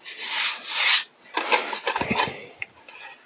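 Hands rubbing and sliding over a black metal drill-bit index case, scraping loudest in the first second, followed by a few light clicks of the metal case as it is handled.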